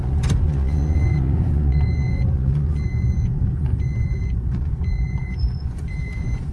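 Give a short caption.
Inside a moving Maruti Suzuki Dzire: steady low road and engine rumble from the car driving.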